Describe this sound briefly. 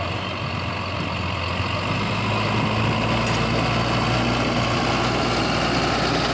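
Claas tractor's diesel engine running as it drives over a silage clamp, packing chopped grass.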